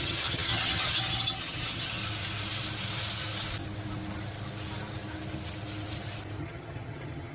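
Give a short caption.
Kitchen cooking sounds.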